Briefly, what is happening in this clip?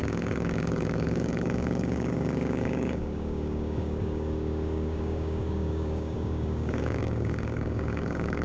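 Ducati Monster 620's air-cooled V-twin engine running under way.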